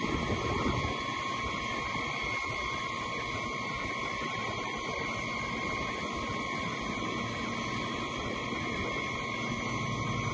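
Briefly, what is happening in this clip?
Fire engines running steadily at the scene.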